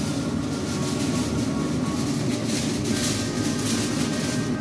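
A steady low drone with no breaks, and aluminium foil rustling as a sheet of it is handled over the pot in the second half.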